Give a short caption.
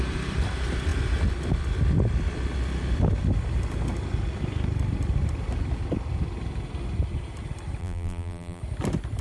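Motorcycle engine running on the move, with a steady low rumble and a dozen or so sharp knocks and jolts as it rides over a rough, potholed dirt road.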